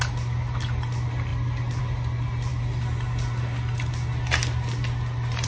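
Someone chewing a bite of a granola-like peanut butter chocolate bar with the mouth closed: a few faint, short mouth clicks over a steady low hum.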